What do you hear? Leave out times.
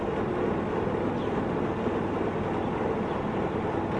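Steady street noise of traffic.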